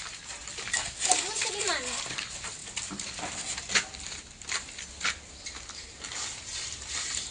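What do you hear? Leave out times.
Scattered short scrapes and taps of a mason's trowel spreading cement plaster along the top of a brick wall, with brief faint voices now and then.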